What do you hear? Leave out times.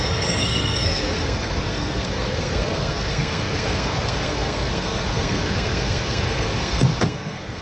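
Steady background noise.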